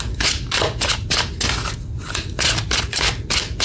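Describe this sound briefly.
A deck of tarot cards being shuffled by hand.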